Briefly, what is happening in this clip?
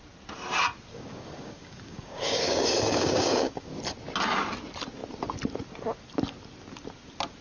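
Someone eating hot noodles from a titanium pot with a spork.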